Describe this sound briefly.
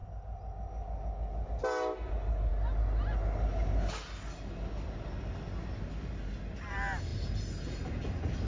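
Diesel freight locomotive approaching and passing at track side.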